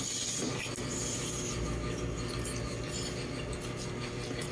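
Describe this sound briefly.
Close rubbing and rustling of hands handling a wet newborn puppy, fur and towel, with a few faint clicks.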